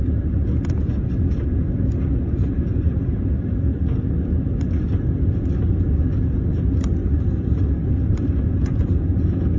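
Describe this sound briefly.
Steady low rumble of an airliner's cabin, engine noise and rushing air heard from a window seat, as the plane descends on approach to land.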